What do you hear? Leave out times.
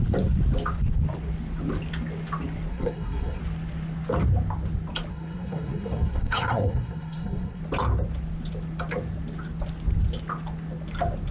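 Small water slaps and gurgles against the hull of an aluminium dinghy, with scattered short knocks and taps and a faint steady low hum throughout.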